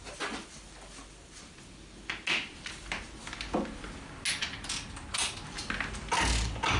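Scattered clicks and clunks of metal hand tools and parts being handled at a workbench while a bolt and socket are set up in a bench vise. One sharp click comes about two seconds in, and a heavier run of knocks with a dull thump comes near the end.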